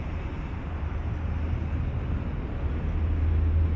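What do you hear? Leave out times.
Street traffic noise with a steady low rumble.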